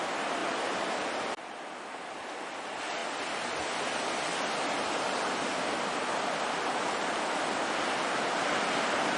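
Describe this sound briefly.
Ocean surf.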